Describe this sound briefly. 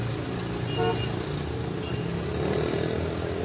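City street traffic.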